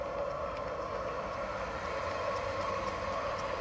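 A steady, even background drone with no clear events, like distant traffic or a mechanical hum outdoors at night.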